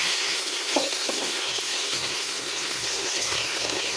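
Raw pork belly pieces frying in hot oil and caramelised sugar in a frying pan, a steady, even sizzle as the meat starts to brown. A couple of light knocks come about a second in.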